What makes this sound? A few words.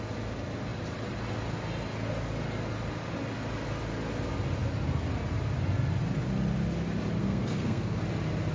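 crowd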